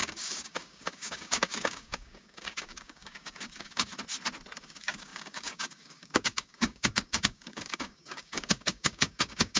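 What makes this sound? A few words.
tapping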